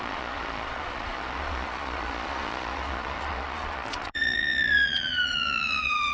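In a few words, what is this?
siren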